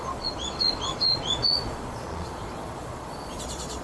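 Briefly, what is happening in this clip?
Great tits calling: repeated short high chirps.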